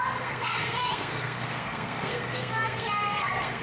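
Children's voices at a distance, short calls and chatter while they play, over a faint low steady hum.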